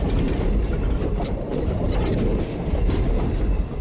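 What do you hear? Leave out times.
Steam locomotive whistle blowing for a grade crossing: one long blast, a short toot.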